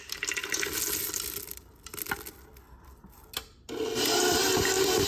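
White chocolate chunks and macadamia nuts tipped into a metal stand-mixer bowl of cookie dough, pattering and clicking for a few seconds. About four seconds in, the stand mixer switches on and runs steadily with a hum, beginning to mix them into the dough.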